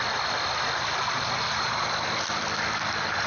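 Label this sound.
outdoor ambience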